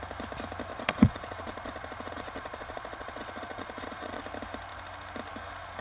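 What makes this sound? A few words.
hard drive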